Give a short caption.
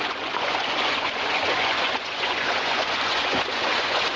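Shallow rocky creek running over rocks and spilling down a small cascade, a steady rushing splash.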